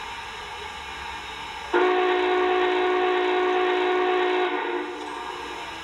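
Steam locomotive whistle from the Proto-Sound 3.0 sound system of an MTH O scale Union Pacific Big Boy model: one loud blast of about three seconds, starting about two seconds in, over a steady hiss.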